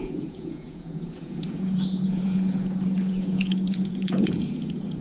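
A small electric motor, the jon boat's trolling motor, humming low and steady for a couple of seconds before cutting off, with a few light clicks and rattles as it stops. A high, steady insect buzz runs underneath.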